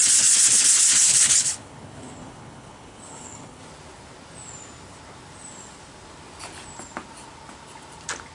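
Hand scuffing of a plastic pickguard sheet with abrasive paper: rapid, even back-and-forth rubbing strokes that stop suddenly about one and a half seconds in, roughing up the surface so super glue will bond. The rest is quiet, with faint small clicks and taps in the second half as super glue is squeezed from its bottle onto the sheet.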